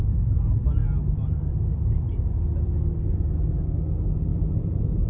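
Car driving along a paved road, heard from inside the cabin: a steady low rumble of engine and tyres. Faint voices are heard in the background.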